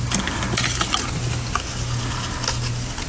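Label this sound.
craft materials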